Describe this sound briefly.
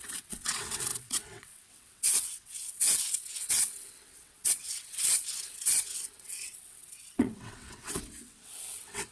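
Spray can of white paint hissing in many short bursts.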